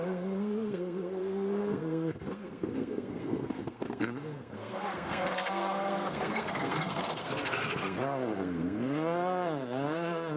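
Rally cars' turbocharged 1.6-litre four-cylinder engines, first a Škoda Fabia R5 and then a Volkswagen Polo GTI R5, revving hard through tight bends. The pitch drops on braking and downshifts, then climbs again under acceleration, with a few sharp cracks on gear changes.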